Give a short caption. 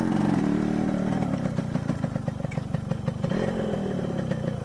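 Motorcycle engine running on a rough dirt trail.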